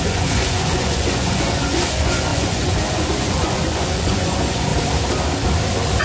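Shredded cabbage sizzling steadily in a hot metal kadai as it is stirred with a spatula. Near the end a short clink as a steel plate is set on as a lid.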